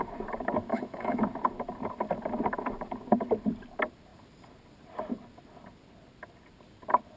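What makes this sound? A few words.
water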